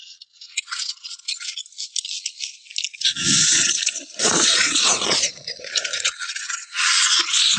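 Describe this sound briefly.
Close-up eating sounds from a clip-on mic: gnawing and chewing meat off a chunk of spicy braised beef backbone, with irregular crunching in uneven bursts.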